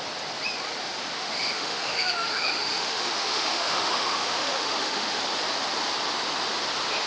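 Heavy surf breaking and seawater pouring over the walls of an ocean rock pool: a steady rushing wash of water.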